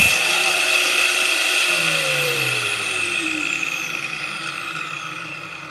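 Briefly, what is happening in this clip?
Angle grinder clamped in a vise as a cut-off saw, running at speed with a steady whine.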